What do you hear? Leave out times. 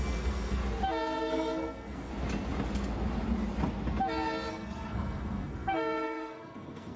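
Diesel locomotive's air horn sounding a series of long and short blasts as the train passes close by. Between the blasts comes the low rumble of the train and the clatter of its wheels over the rail joints.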